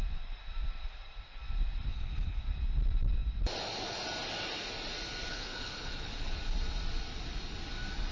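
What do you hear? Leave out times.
F-35B fighters taxiing, their single F135 turbofan engines running with a steady high whine over a deep rumble.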